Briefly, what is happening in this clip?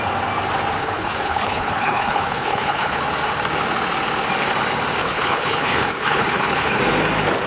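Pickup truck engine running at low speed as it tows a loaded car trailer and manoeuvres it into place, a steady engine sound with road and tyre noise.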